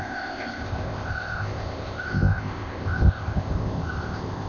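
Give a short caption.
Large Toyota 230 diesel forklift's engine running steadily as it lifts and moves a loaded flat-rack.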